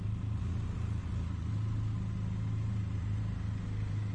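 Benelli TRK 502X motorcycle's parallel-twin engine running steadily near idle as the bike creeps forward from a stop.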